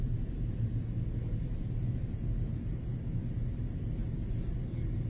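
Jet airliner cabin noise heard from a window seat in flight: a steady low rumble of engines and airflow.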